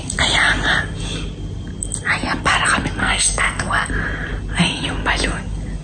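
Hushed whispering: several short whispered phrases, quiet and breathy.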